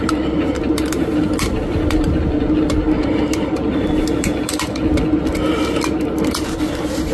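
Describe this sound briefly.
Small motorized display turntable running with a steady low hum, with scattered light clicks and ticks.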